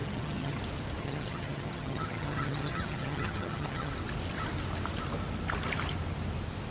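A bird calling a series of short repeated notes for a few seconds, starting about one and a half seconds in, over a steady low rumble, with a couple of sharp clicks near the end of the calls.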